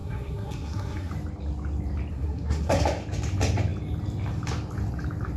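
Wet cat food being spooned out of a can into plastic bowls: soft wet scraping, with a few light taps of the spoon against the can and bowls.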